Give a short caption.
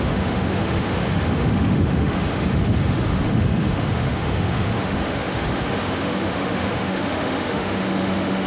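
Jet airliner engines running, with a steady rumble throughout.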